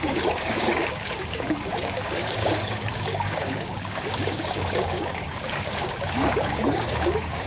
Court-St.-Étienne, Belgique - River L'Orne
A river called l'Orne, in a pastoral landcape.